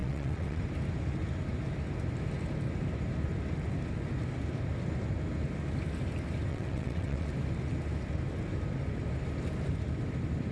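Steady low rumble of a boat's engine, mixed with wind on the microphone, with no break or change throughout.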